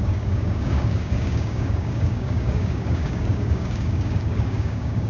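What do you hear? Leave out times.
City bus heard from inside the passenger cabin: a steady low drone from the bus's engine and running gear.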